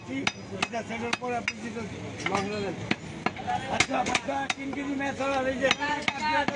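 Large butcher's knife chopping raw beef on a wooden log chopping block: quick, irregular knocks of the blade striking the wood through the meat, about three a second.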